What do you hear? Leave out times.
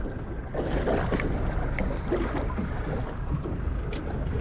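Wind buffeting the microphone over water slapping against a small boat's hull while a fish is reeled in on a baitcasting reel.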